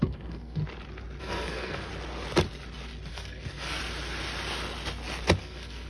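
Sponge soaked with Lime Ajax lather squeezed and kneaded by gloved hands in a metal bowl: continuous wet squishing and crackling foam, with two sharp pops, one about two and a half seconds in and one about five and a half seconds in.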